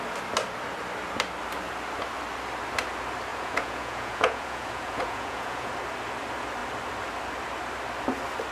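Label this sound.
cat tail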